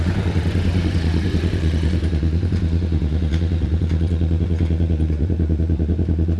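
Motorcycle engine running at a steady idle, with an even throb.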